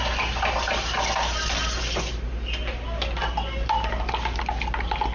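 Dishes and utensils clinking and knocking in a kitchen, many short clinks one after another, over a steady hiss that stops suddenly about two seconds in.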